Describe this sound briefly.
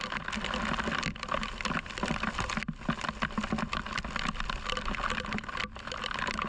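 Heavy rain and tyres hissing on a wet road over the steady running of a motor scooter's engine.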